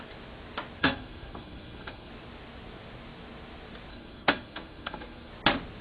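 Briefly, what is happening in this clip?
Bird pecking at a feeder.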